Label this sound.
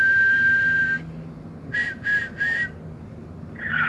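whistling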